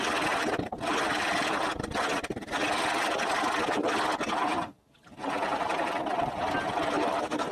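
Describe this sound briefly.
Wooden spoon stirring a thin custard mixture fast in a nonstick saucepan.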